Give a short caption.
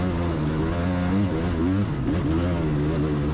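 Dirt bike engine, close and loud, revving up and down continuously with the throttle.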